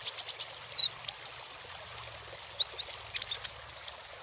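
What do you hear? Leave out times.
Kolibri ninja (purple-throated sunbird) singing: a fast, almost unbroken stream of thin, high chirps and short sliding whistles, broken by quick rattling trills.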